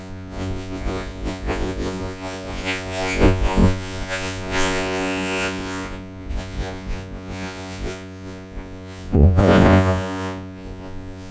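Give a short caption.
A cardboard case of trading-card boxes being opened and handled: scattered light knocks, clicks and rustles.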